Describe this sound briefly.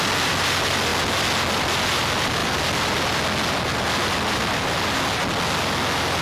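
Loud, steady wind rushing over an action camera's microphone while riding at speed, with a steady low hum underneath.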